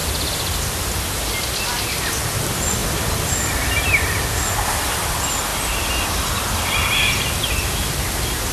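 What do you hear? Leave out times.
Outdoor ambience.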